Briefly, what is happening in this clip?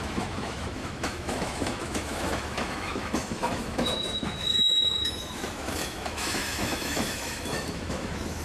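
A train's railroad cars rolling past on a curved junction track, wheels clicking over rail joints.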